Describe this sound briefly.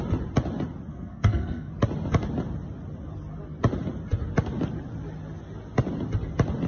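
Aerial fireworks shells bursting over a crowd.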